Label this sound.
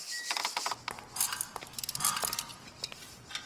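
metal tools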